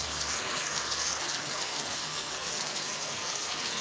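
Chicken karahi bubbling and sizzling steadily in an oily tomato-and-yogurt gravy in a pan on the stove.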